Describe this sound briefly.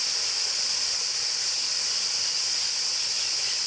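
Steady rush of flowing water, with a continuous high-pitched buzzing hiss over it.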